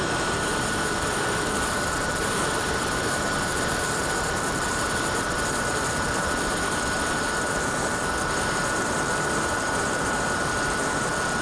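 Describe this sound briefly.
Sky Cruiser 2400 radio-controlled plane's motor and propeller in flight: a steady high whine held at one pitch over a constant rush of air across the onboard microphone.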